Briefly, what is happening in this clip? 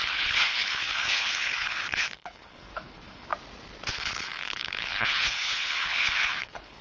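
Horned frog (Pacman frog) screaming with its mouth wide open as a finger prods it, a defensive distress call. There are three long, harsh screams.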